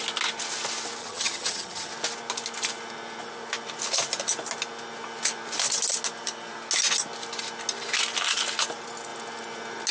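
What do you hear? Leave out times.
Flat-pack furniture parts and packaging being handled and unpacked: frequent irregular clicks, taps, clatters and rustles of cardboard, plastic and loose hardware, over a steady low hum.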